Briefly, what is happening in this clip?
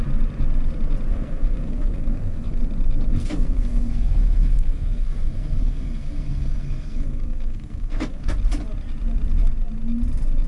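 A tram stands at a stop, heard from the driver's cab.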